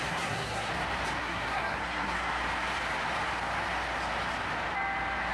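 Steady noise of expressway traffic coming in through the open doors of a CTA Blue Line rapid-transit car stopped at a station. Near the end, the first tone of the car's door-closing chime sounds, the signal that the doors are about to shut.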